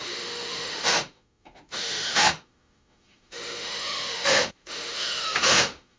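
Cordless drill-driver driving screws through plywood into an aluminium bearing block, in four short runs. Each run ends in a brief louder moment as the screw seats.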